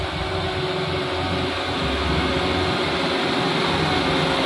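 Diesel engine of a loaded Mitsubishi Fuso Canter light truck pulling steadily under load up a muddy slope, growing gradually louder as it comes closer.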